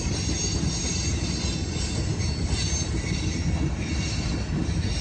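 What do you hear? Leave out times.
Coal hopper cars of a freight train rolling past: a steady low rumble of wheels on rail, with clacks over the rail joints and faint high-pitched wheel squeal coming and going.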